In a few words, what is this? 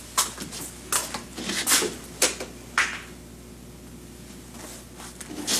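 handling noise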